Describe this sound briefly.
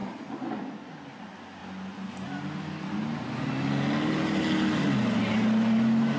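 Lamborghini Aventador's V12 engine revved hard in several quick blips, each rising sharply in pitch and dropping back. After a short lull, an engine's pitch climbs and falls more slowly a few times as it accelerates and eases off.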